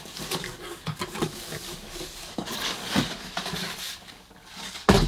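Cardboard shipping box being opened by hand: flaps scraping and crumpled kraft packing paper rustling and crinkling as a shoebox is pulled out, with a loud thump near the end.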